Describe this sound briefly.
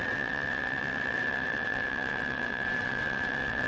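Electric motor and propeller of an FPV radio-controlled plane in cruising flight, heard from on board. It gives a steady whine over an airy hiss, and its pitch dips and rises slightly a few times.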